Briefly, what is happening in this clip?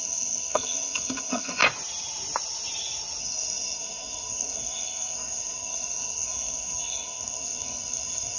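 Steady high-pitched insect drone, broken by scattered sharp knocks and clacks of tent-stake hammers, a steel Snow Peak peg hammer and a brass-headed, wooden-handled MSR stake hammer, being handled and set down on a slatted wooden table.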